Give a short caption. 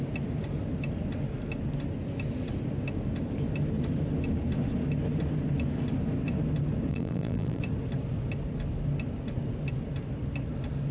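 Empty autorack freight cars rolling past on the track.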